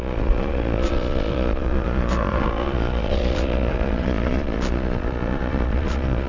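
2016 Yamaha R1's crossplane inline-four running steadily at highway cruising speed through its SC-Project exhaust, under heavy wind rush on the microphone. A faint click repeats about every second and a quarter.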